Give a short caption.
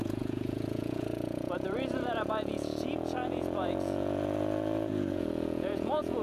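A Chinese dirt bike's single-cylinder engine running under way at a fairly steady pace.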